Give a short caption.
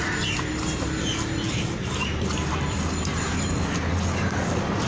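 Small birds chirping in quick, repeated short notes over a steady background hiss.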